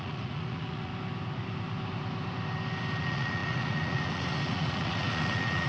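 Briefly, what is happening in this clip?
Diesel freight locomotives, a Cotton Belt GE B40-8 leading an SP GP40M-2, approaching with engines running.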